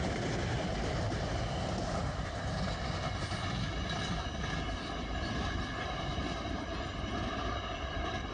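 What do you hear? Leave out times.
Empty freight wagons of a train rolling past on the rails, wheels clattering.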